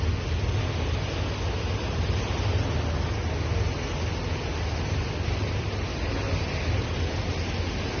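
Ferry's engines running in a steady low drone, under the even rushing noise of the churning wake.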